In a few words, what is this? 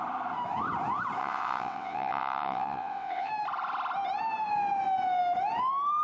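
siren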